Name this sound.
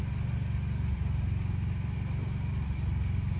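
rumble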